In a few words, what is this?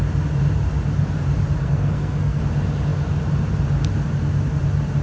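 hum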